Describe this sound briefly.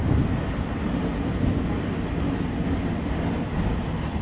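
JR West 225-5000 series electric train running between stations, heard from inside the passenger car: a steady rumble of wheels on the rails.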